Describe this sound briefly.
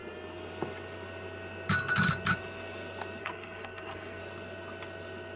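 Vacuum pump of a Katsu ZD-8915 desoldering gun buzzing loudly while its trigger is held, sucking molten solder out of a circuit-board joint.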